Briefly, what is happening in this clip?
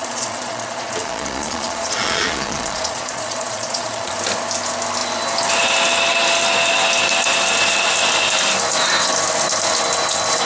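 CNC lathe cutting an internal thread in a stainless steel part under flowing coolant. The machine runs steadily with a splashing hiss.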